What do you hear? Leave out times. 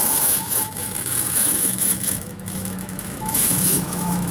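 Old polarizer film being scraped and peeled off the glass of an LCD TV panel.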